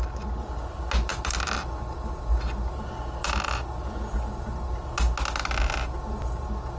Sound effects > Objects / House appliances
A jack being dropped.